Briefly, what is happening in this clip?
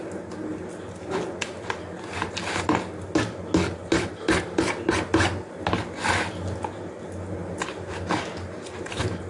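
Metal spoon stirring and beating a runny flour-and-egg batter in a plastic container: wet scraping with clicks and taps of the spoon against the sides.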